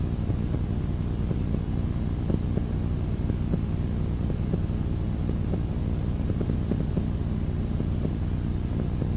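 A steady low rumble with hiss and faint crackling, cutting off suddenly at the end.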